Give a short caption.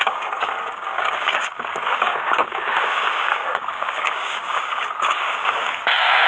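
Steady hiss of wind and sea on a small boat's deck.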